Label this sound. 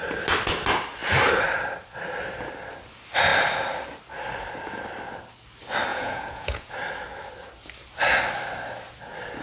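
breathing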